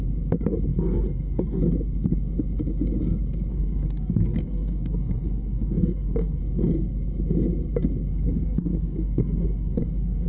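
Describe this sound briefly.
Gold suction dredge working underwater: a steady low drone from the running dredge, with gravel and stones clicking and knocking as the nozzle sucks them up and scrapes along bedrock.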